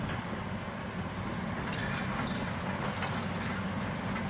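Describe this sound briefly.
Hyundai 300LC excavator's diesel engine running steadily, with repeated bouts of crunching and cracking as its bucket and thumb break and drag splintered wood and metal demolition debris.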